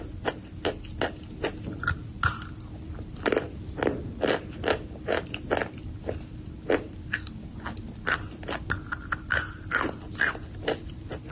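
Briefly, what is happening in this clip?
A lump of chalk being bitten and chewed close up.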